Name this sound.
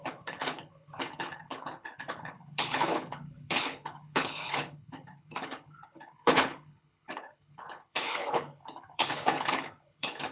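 spatula and pan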